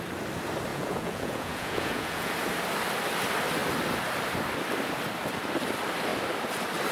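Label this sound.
wind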